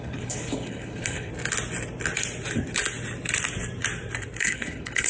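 Hand-twisted pepper grinder grinding peppercorns in short, gritty crunching strokes, about two a second, starting about a second in.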